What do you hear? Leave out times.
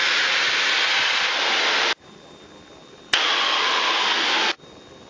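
Headset audio in a Piper Cherokee cockpit.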